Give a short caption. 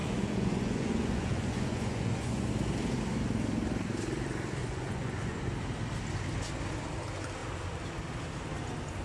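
Road traffic noise: a steady rumble of motor vehicle engines.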